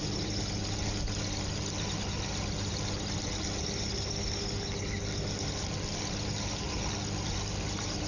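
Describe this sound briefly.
Spinning reel on a feeder rod being cranked steadily to wind in a hooked bream, over a steady low hum and hiss.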